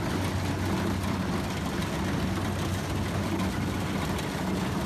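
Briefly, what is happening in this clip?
Kubota tracked combine harvester running while it cuts rice: a steady, unbroken engine drone with a low hum, over a constant wash of machinery noise from the cutter and threshing works.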